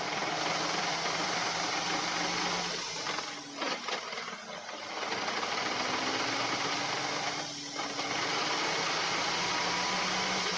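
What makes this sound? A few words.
differential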